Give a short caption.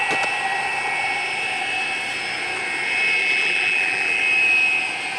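McDonnell Douglas MD-83's rear-mounted Pratt & Whitney JT8D turbofans whining steadily as the jet lands and rolls out.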